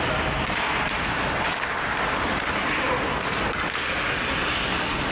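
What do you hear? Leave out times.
Ice hockey in play: skate blades scraping and gliding on the ice.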